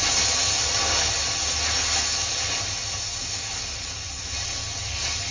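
Steam hissing off a hot flat iron griddle as it is swept with a bundle of twigs, with a scratchy scrubbing texture. The hiss gradually dies down.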